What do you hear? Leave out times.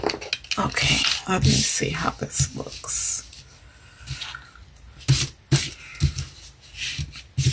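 Washi tape being pulled off its roll and torn, with paper sticker sheets and planner pages being handled.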